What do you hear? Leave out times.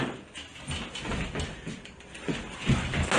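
Heavy knocks and thuds of boots and gear on a plywood floor during a dry-fire pistol movement drill.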